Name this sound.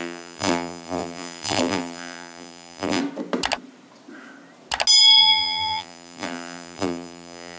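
ruler on whiteboard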